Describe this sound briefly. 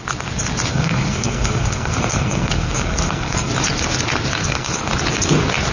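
A rabbit chewing leafy greens.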